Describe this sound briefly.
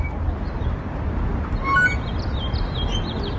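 African grey parrot giving scattered short chirps, clicks and whistles.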